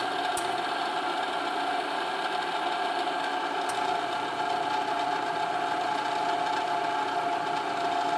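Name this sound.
hydraulic press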